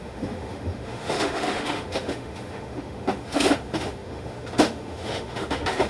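Bedding and clothing rustling in short bursts as a person shifts about on a bed, with a sharp tap about four and a half seconds in, over a low steady room hum.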